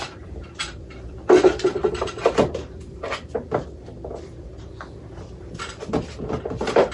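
Rummaging among craft items and cups: scattered knocks, clicks and rustles as things are picked up and set down, the sharpest about one and a half seconds in and again near the end.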